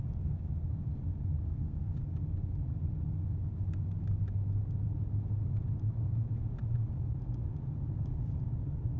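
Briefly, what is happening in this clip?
Steady low rumble of road and engine noise heard inside a moving vehicle's cabin.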